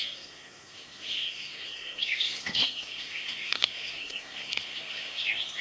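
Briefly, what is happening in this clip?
A chorus of many small birds chirping and singing at once, with dense, overlapping high-pitched calls and no pause.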